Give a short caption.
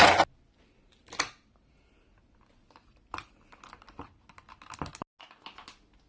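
Plastic straw stirring and scraping in a plastic cup of milkshake, with the cup being handled.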